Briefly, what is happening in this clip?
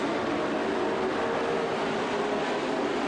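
Engines of a pack of dirt-track race trucks running together at racing speed, a loud, steady din of many engines at once.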